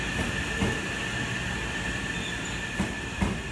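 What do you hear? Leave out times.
Hankyu electric train rolling slowly past with a steady low rumble and a steady high squeal from its wheels, and a few sharp clunks as wheels cross rail joints and points.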